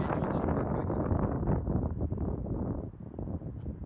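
Loud, low wind buffeting on the microphone, getting through its windscreen; it eases a little about three seconds in.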